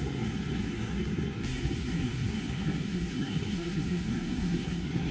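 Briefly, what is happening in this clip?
Steady loud roar of industrial laundry machinery.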